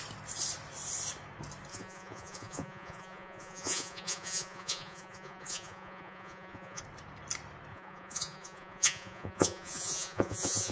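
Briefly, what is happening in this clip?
Close-up eating sounds of rice and curried vegetables eaten by hand: scattered soft wet squishes and clicks from fingers mixing the food and from chewing and lip smacks.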